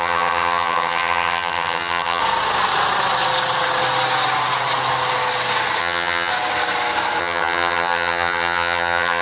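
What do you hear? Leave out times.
Medical helicopter climbing away after takeoff and passing overhead.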